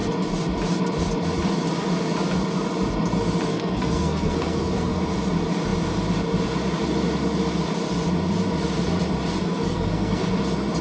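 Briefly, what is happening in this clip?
Airbrush spraying paint: a steady hiss over a constant motor hum, the hiss briefly dipping now and then as the trigger eases off.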